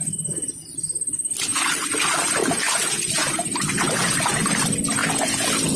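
Water splashing and sloshing right at the bank's edge, starting with a sharp knock about one and a half seconds in and then going on irregularly.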